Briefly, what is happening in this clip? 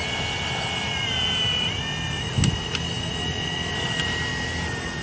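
Electric hydraulic pumps and motors of model RC excavators whining as they dig and load dirt. The whine holds at a few high pitches that shift and waver as the machines work, broken by a few sharp clicks.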